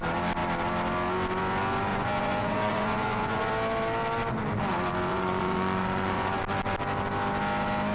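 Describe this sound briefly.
Opel Astra rally car's engine at racing pace, heard from inside the cabin.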